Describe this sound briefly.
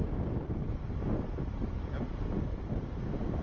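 Wind rushing over the microphone mixed with a motorcycle's engine and tyre noise while riding at speed.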